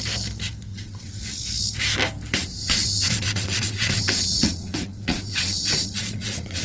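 Crumpled paper towel rubbing over a freshly spray-painted truck door, wiping off petroleum jelly: stroke after stroke of soft hiss, with crinkling clicks from the paper.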